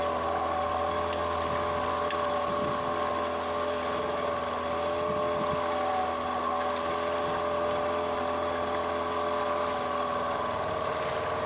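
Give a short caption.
Trailer sailer's outboard motor running steadily under way.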